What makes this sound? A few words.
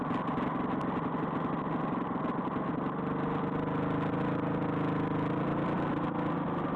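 dirt bike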